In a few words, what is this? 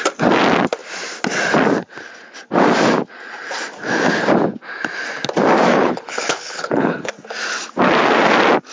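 breathing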